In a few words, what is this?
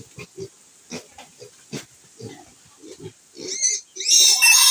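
piglet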